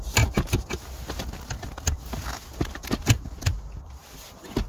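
Dashboard plastics of a car stereo unit being worked loose and pulled up out of the centre console: a run of irregular sharp clicks, taps and knocks as the unit shifts against tight trim.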